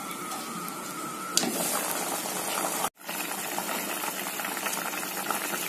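Pot of radish sambar bubbling at a steady simmer, the radish pieces cooking until soft. The sound breaks off briefly about three seconds in.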